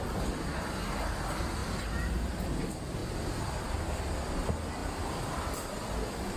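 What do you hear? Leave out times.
Steady outdoor rumble and hiss with no clear rhythm, with brief faint voices of people walking nearby.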